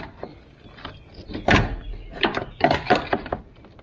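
A sharp knock a little under two seconds in, then several lighter clicks and knocks: hands and tools working at an ABS module under a Jeep's hood.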